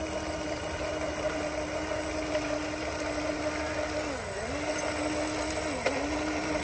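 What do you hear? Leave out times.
Electric track motors and gearbox of a toy RC bulldozer whining steadily as it crawls through mud, the pitch dipping briefly a few times.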